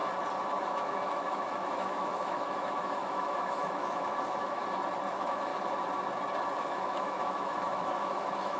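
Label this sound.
machine hum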